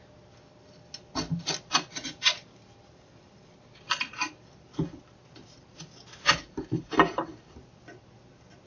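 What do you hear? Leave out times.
Rusty steel strap plates of a bush axe being handled and worked loose against the axe blade and wooden handle: scattered light clinks, scrapes and knocks in short clusters with brief pauses between.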